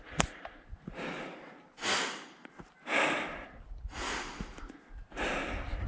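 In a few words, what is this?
breathing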